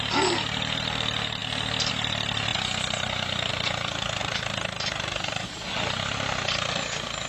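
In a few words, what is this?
motor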